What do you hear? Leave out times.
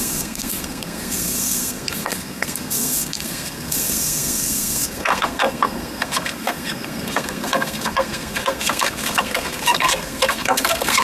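Molding strip being pressed by hand onto the edge of a front bumper.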